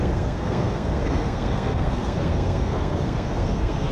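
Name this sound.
train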